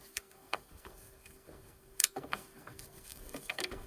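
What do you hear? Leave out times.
Scattered knocks and clatter of gear being handled on a small boat's deck, including a landing net being picked up, over wind and water.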